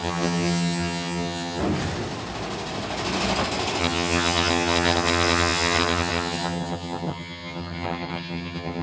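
Mine-train roller coaster cars running along the track with a loud rumbling rush inside the tunnel. About six and a half seconds in it eases to a rapid rattle of clacks from the wheels and cars as the train comes out into the open.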